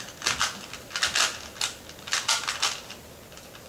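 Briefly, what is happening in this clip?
Plastic 3x3 Rubik's cube being turned by hand.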